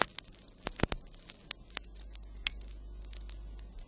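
Irregular crackles and sharp pops over a steady low hum, with the loudest pop about a second in.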